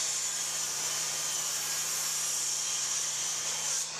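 Corded handheld circular saw running and cutting along an old wooden deck plank, a steady high-pitched whine over a low motor hum, briefly easing just after four seconds in.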